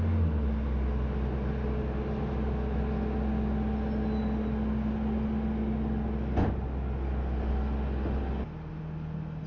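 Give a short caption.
Bobcat skid-steer loader engine running, loud and steady while carrying a big square hay bale.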